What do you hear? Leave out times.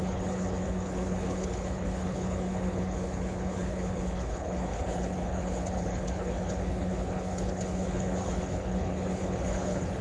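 1997 Asia Towner small truck driving at steady speed, heard from inside the cab: a constant engine drone over low road rumble.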